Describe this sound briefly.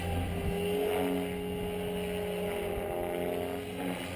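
SAB Goblin 500 radio-controlled helicopter in flight: a steady whine from its motor and spinning rotor blades, rising and falling in pitch and loudness as it manoeuvres.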